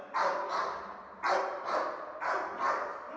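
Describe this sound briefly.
Rottweiler barking angrily and repeatedly, mostly in quick pairs.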